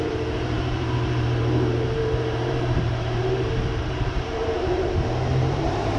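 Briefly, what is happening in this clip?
JR Hokkaido H100 'DECMO' diesel-electric railcar pulling out of the station, its engine and drive running with steady humming tones over a low rumble.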